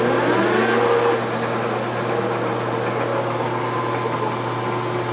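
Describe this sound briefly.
A 1966 LeBlond tool-and-die maker's lathe running under power, with a steady motor and gear hum and several steady tones.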